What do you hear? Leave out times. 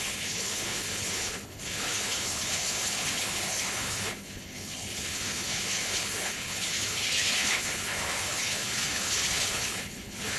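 Water spraying hard from a hose onto pond filter media as it is washed clean.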